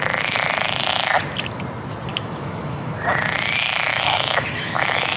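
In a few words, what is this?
frog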